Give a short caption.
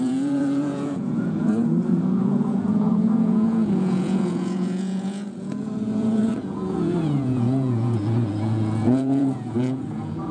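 Autocross racing car engine revving hard, its pitch climbing and falling back again many times as the car accelerates and slows around the dirt track.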